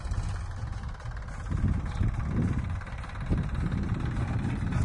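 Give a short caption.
Massey Ferguson 241 DI tractor's three-cylinder diesel engine running steadily under load as it pulls a disc plough through the soil.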